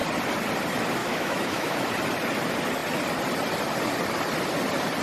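Tiered waterfall cascading over rocks: a steady, unbroken rush of falling water.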